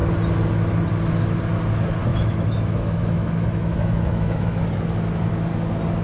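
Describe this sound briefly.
Caterpillar D7G bulldozer's six-cylinder diesel engine running hard at work. Its pitch dips and recovers a few times.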